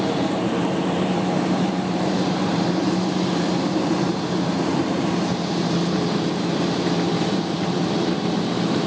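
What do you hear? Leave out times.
Cabin noise of a Velocity canard pusher aircraft landing: a loud, steady engine and propeller drone on final approach.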